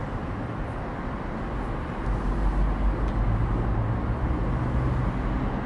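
Outdoor ambience: wind rumbling on the microphone over the low, steady hum of distant town traffic, a little louder from about two seconds in.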